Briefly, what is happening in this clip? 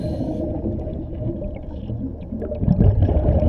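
A scuba diver breathing through a regulator, heard through the underwater camera housing.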